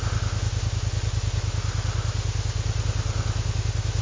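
Kymco AK550 maxi-scooter's parallel-twin engine idling steadily while stopped, an even low hum with a rapid regular pulse.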